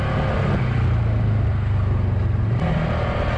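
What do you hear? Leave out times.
Polaris RZR side-by-side's engine running as it drives along a dirt track.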